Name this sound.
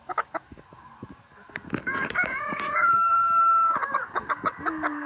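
rooster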